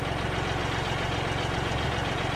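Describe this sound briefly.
John Deere utility tractor's diesel engine idling steadily.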